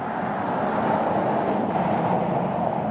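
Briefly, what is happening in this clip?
BMW X7 M50i driving past.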